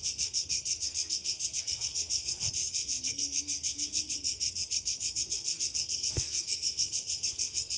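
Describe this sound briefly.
Cicadas singing in a loud, unbroken chorus, a high buzzing with a fast, even pulse. A few faint knocks sound under it.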